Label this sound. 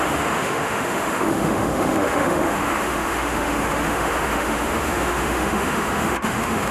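firework fountain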